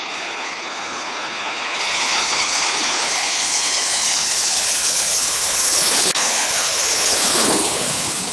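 Panavia Tornado's twin RB199 turbofans coming in to land, growing steadily louder. The jet passes closest about seven and a half seconds in with a sweeping fall in pitch, then fades. The sound cuts out for an instant just after seven seconds.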